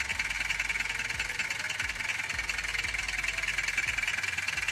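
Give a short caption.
Mazda 3.0-litre diesel engine running steadily at idle with a fast, even clatter. Engine flushing oil has been added to its old, sludgy oil and the engine is being run for about three minutes before the drain.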